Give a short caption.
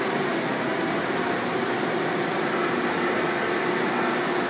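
Fortune VTurn 26 II CNC turning center running: a steady mechanical hum and hiss with a few faint steady tones.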